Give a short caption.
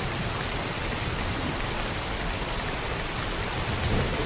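Heavy rain pouring steadily.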